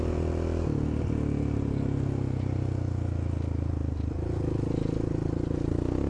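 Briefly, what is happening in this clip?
Yamaha Raptor 700 ATV's single-cylinder four-stroke engine running at trail speed.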